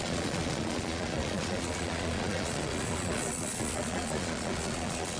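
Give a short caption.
Coal hopper cars of a freight train rolling past at speed: a steady rumble of steel wheels on the rails.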